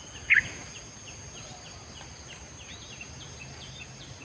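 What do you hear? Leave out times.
Merbah kapur (olive-winged bulbul) calling.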